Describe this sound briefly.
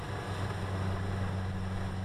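Kubota DC-70 Plus combine harvester's diesel engine running steadily as the machine cuts and threshes rice: a loud, continuous low drone.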